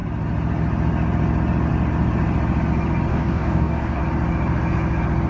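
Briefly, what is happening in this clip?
Steady engine hum and road noise heard inside the cabin of a moving vehicle.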